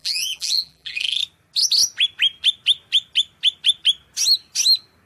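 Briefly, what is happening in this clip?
Cucak ranting (blue-winged leafbird) giving its fighting challenge call.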